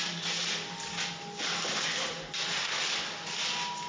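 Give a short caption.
Paper sticky notes rustling and crinkling in repeated handfuls as they are gathered up and crushed by hand, over a faint steady hum.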